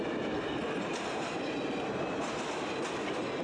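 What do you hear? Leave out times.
Reading & Northern passenger coaches rolling past at speed: a steady loud rumble with repeated sharp clicks of the wheels over rail joints and the crossing.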